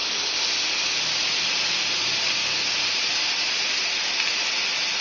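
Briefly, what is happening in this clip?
A long lung drag on a sub-ohm e-cigarette atomizer with a 0.5-ohm coil and large airflow holes.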